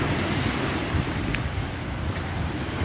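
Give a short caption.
Wind buffeting the microphone as a steady, uneven low rumble, over a fainter hiss of small waves breaking on the shore.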